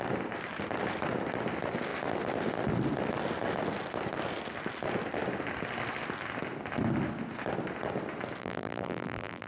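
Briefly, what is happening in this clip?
Aerial fireworks going off without a break: a dense crackling.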